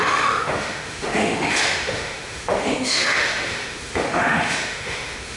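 A man breathing hard through a bodyweight exercise, with heavy breathy exhales. Soft knocks of his feet on a rubber floor mat come about every second and a half as he alternates legs in spiderman climbs from a plank.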